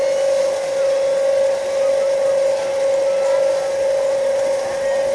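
A loud, steady hum held at one mid pitch, unchanging throughout, with faint voices of people in the background.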